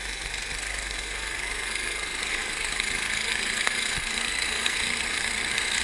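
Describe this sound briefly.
Go-kart engine running as the kart laps the track, heard from on board the kart. Its pitch rises and falls with the revs through the corners and straights.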